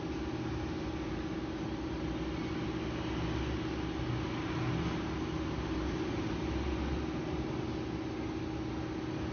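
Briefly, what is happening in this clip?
Steady background hum with a low rumble beneath it, like a running machine or motor.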